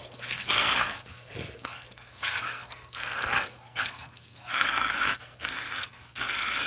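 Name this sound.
dog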